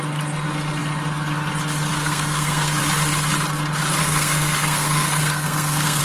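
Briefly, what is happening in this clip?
A steady machine hum at one low pitch.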